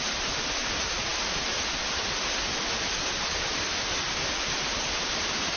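Steady static hiss, even and unchanging, with no other sound heard over it.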